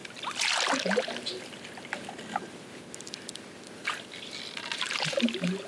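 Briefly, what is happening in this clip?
Canoe paddle strokes in calm river water: soft splashes and gurgles as the blade dips and draws through.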